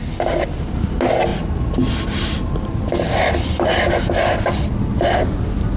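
Chalk scraping across a blackboard in a string of short, irregular strokes as a drawn profile is shaded in.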